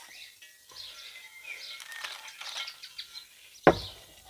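Birds chirping and calling, short high chirps and little glides. A single sharp knock stands out near the end.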